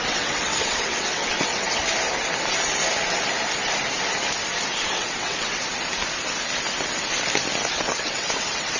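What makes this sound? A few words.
rain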